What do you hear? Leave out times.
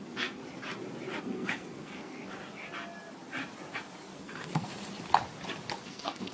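Bull terrier panting in quick, rhythmic breaths.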